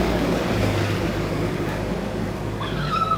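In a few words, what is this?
dog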